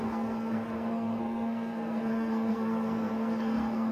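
Small 3040 CNC router's spindle running with a steady hum, its bit milling a Corian tile to cut out a ring.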